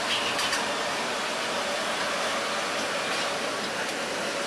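Steady loud rushing noise of a busy restaurant kitchen, with a few light clinks about half a second in.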